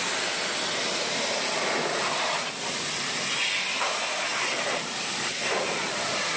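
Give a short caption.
High-pressure washer jet hissing steadily as it sprays water over a car's door sill, bonnet and wheel. The tone of the spray shifts a little as the jet moves across different surfaces.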